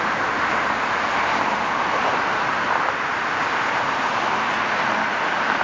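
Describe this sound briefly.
Jet engines of a twin-engine Airbus airliner at taxi power, a steady rushing hum that holds even throughout.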